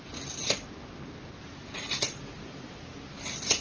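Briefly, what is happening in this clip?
Scissors cutting hair.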